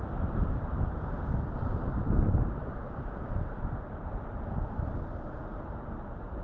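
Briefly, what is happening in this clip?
City street traffic at an intersection.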